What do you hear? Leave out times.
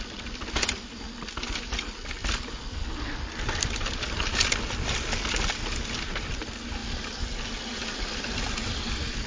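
Mountain bike on a fast descent down a dirt singletrack: wind buffeting the camera microphone over the rolling of tyres on dirt, with the bike rattling and clattering in sharp clicks and knocks over bumps.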